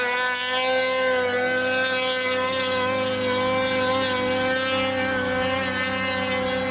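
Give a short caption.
Turbocharged two-stroke Polaris Dragon 800 snowmobile engine held at high revs as the sled climbs a steep chute, a loud, steady high-pitched drone.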